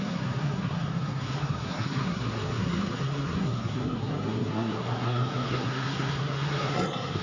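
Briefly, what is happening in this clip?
Motorcycle engine running at low revs and idling while creeping in a traffic jam, with the engines of surrounding cars and scooters mixed in as a steady rumble.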